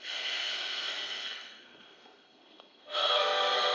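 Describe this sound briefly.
Three loud, rushing breaths close to the microphone, each starting abruptly, with short quiet gaps between them; the last is the longest.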